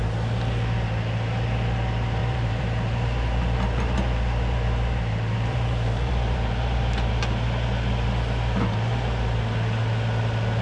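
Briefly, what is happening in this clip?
CAT 302.7D mini excavator's diesel engine running steadily, with a few sharp knocks from the machine working.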